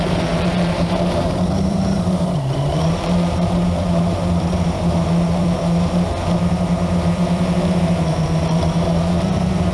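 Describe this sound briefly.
Blade 350 QX quadcopter's four brushless motors and propellers buzzing steadily, heard close up from the onboard camera.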